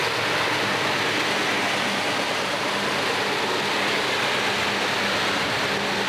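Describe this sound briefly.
Diesel freight locomotives passing close under power, a steady engine drone with the rumble of the train on the rails.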